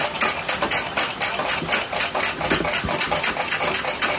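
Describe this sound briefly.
Rapid, even mechanical ticking.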